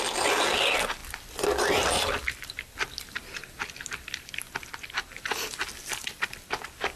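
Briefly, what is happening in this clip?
Close-miked eating of raw aloe vera gel: a metal spoon scraping the slippery gel off the leaf, and wet slurping and chewing with many sharp mouth clicks.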